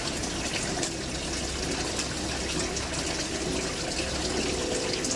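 A steady rushing noise with a low hum underneath, unchanging throughout.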